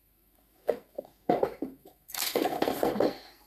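Cardboard perfume box and heavy glass bottle being handled: a light knock about half a second in, then rustling and scraping of the cardboard with a few small clicks in the second half.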